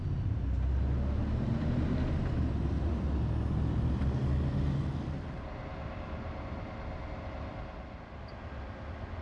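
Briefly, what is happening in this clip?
Heavy diesel tractor-trailers driving past on the road, engine pitch rising as they pull away and accelerate.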